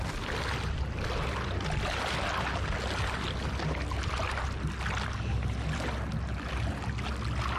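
Wind rumbling over the microphone and small lake waves washing against a rocky shore, the wash swelling every few seconds.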